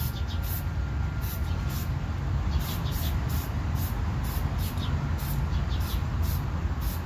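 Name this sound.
vehicle engine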